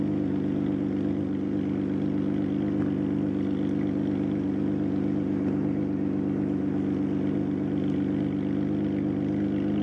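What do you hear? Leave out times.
Decatted Ferrari 599's V12 idling steadily through its straight-through exhaust, heard close to the tailpipes.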